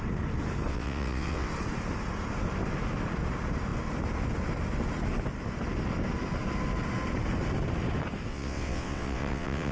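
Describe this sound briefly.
Wind buffeting the microphone on a moving motorcycle: a dense, steady low rumble with the motorcycle's engine and tyre noise underneath.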